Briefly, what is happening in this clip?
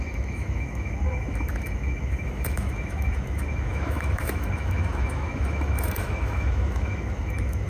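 A steady, high insect trill over a low background rumble, with scattered soft clicks and rustles from a shikra hawk tearing flesh from a pigeon carcass with its beak.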